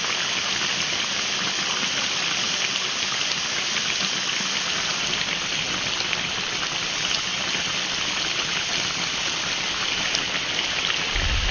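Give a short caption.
Braised pork sauce simmering in a large wok, a steady bubbling hiss.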